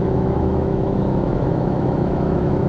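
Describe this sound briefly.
Yamaha Sniper 150 motorcycle's single-cylinder four-stroke engine running steadily under way, heard from the rider's camera.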